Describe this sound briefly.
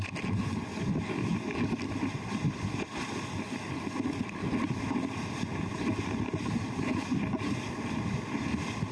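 Wind buffeting an action camera's microphone, with water rushing and splashing under a kiteboard as it skims over choppy sea.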